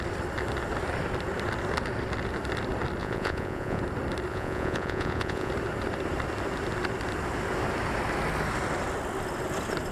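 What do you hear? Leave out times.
Steady wind and road noise on a bicycle-mounted camera riding a paved road, with many small rattles.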